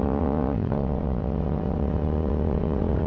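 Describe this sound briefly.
2018 Yamaha MT-07's parallel-twin engine through an open Akrapovic carbon full exhaust with the dB killer removed, heard from the rider's seat while riding. The revs climb in several sweeps under throttle, drop back at gear changes or roll-offs, and hold steady between.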